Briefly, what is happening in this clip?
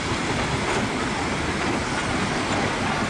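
A steam-hauled train of passenger carriages rolling slowly through the station, wheels clicking over the rail joints, with wind buffeting the microphone.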